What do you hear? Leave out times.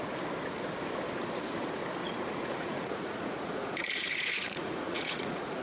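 Shallow river running over rocks in a steady rush of water.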